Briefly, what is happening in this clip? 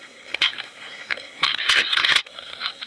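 Underwater clicking, crackling and rattling picked up by a fishing camera in its waterproof housing, with a faint steady hum underneath.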